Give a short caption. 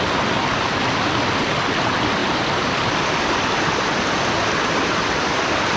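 Rainforest stream cascading over rocks.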